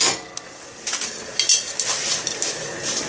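Clatter and clinks of kitchenware as a glass pot lid is picked up from a dish rack: a loud clatter at the start, then a few light clinks.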